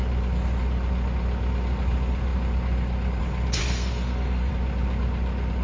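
Forklift engines idling steadily under load, with one short, sharp hiss about four seconds in.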